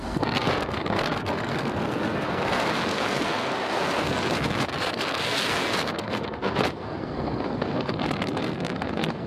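Wind rushing and buffeting over the microphone from a moving car, with short crackles of gusts in the second half.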